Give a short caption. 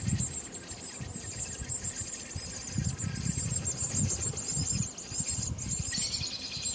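Common blackbird nestlings giving thin, high-pitched begging calls.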